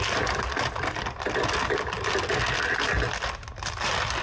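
Kitchen items being handled while baking: a busy run of small clicks and rustles with no single loud knock.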